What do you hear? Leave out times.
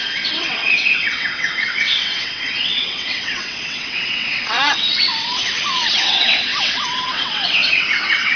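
Many birds chirping and calling at once, short overlapping chirps, trills and whistles, over a steady high-pitched tone.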